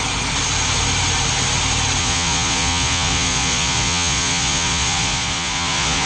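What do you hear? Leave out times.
Large band sawmill cutting lengthwise through a big mahogany log, a steady, unbroken noise of the blade and its drive.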